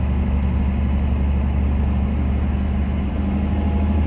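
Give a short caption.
5.9 L 12-valve Cummins inline-six turbo diesel of a 1993 Dodge Ram 250 running under way, heard from the cab.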